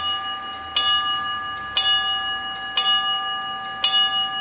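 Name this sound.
crossing bell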